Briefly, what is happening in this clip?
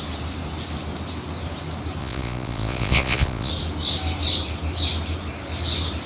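Handling of a curled-up hedgehog in bare hands: a rustle and a few sharp clicks over a steady low hum, with faint short high chirps scattered throughout.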